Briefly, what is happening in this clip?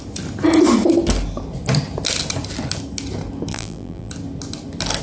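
Irregular light clicks and taps from fingers and candy sprinkles handled close to the phone's microphone.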